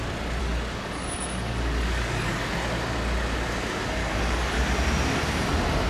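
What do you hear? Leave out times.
City street traffic with an electric tram on the move.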